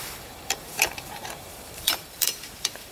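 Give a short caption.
Irregular metallic clinks and taps from hand tools and parts being handled at a car's rear wheel hub and drum brake backing plate.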